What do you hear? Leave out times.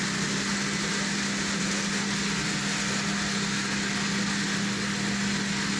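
N gauge model train running steadily round a track helix: a constant low electric-motor hum over an even hiss.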